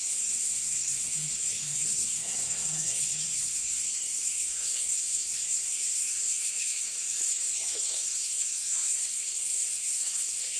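Steady scrubbing hiss of a scouring pad rubbed hard against the inside of an aluminium pot, polishing off black stains with a homemade aluminium cleaner. It runs without a break and cuts off abruptly at the end.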